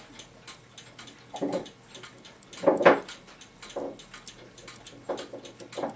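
Brass clock movement being assembled by hand: light metallic clinks and knocks as the front plate is worked down over the wheel pivots, the loudest about three seconds in. A faint, steady, fast ticking runs underneath.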